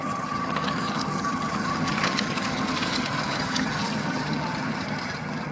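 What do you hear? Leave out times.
Airbus A330 jet engines at touchdown and rollout, heard from a distance.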